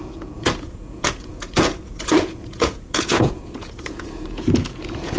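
Knife blade cutting through a plastic poly mailer in short strokes, each giving a sharp snap, about eight of them roughly half a second apart with a short pause near the end.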